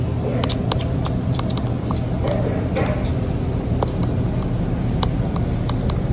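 Scattered light clicks and taps, about two or three a second and irregular, over a steady low background hum.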